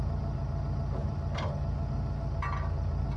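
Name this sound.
excavator engine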